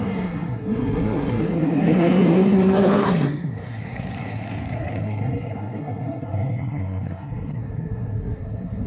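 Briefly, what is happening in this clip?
1969 Camaro's 496 big-block V8 exhaust with the QTP Screamer muffler valves open.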